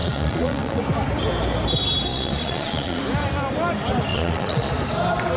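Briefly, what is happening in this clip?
Basketball game sounds in a large echoing gym: a basketball bouncing on the court amid the shouts and chatter of players and spectators.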